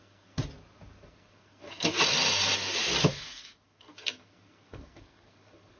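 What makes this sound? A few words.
reciprocating saw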